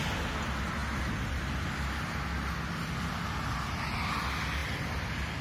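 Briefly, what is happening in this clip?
Road traffic.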